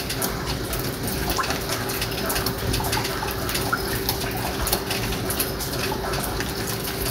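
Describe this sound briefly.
Light rain pattering, a steady spread of many small scattered drop ticks.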